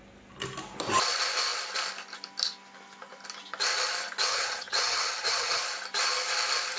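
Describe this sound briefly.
Sewing machine stitching a seam through layered cotton fabric.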